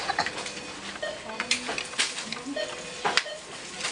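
Irregular clicks and knocks of empty plastic bottles being handled and pushed into the bottle slot of a Tomra reverse vending machine, over a faint steady hum, with short quiet voices now and then.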